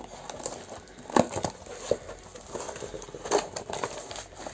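Toy packaging being handled and opened: crinkling and rustling, with three sharp clicks, about one and a half seconds in, about three and a half seconds in, and near the end.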